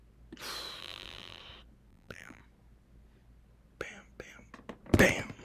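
A man's breathy whispering and exhaling close to the microphone, with a few short clicks around three and a half seconds in and a louder brief sound about four and a half seconds in.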